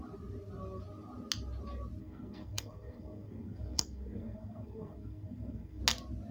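Small electrical sparks as a bare 12 V DC supply wire is tapped against a terminal: about six faint, sharp clicks at irregular intervals, the loudest a little after five and a half seconds in.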